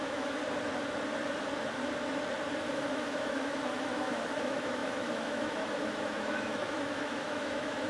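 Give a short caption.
A swarm of Asian honey bees (Apis cerana) buzzing in and around an open bucket: a steady, even drone.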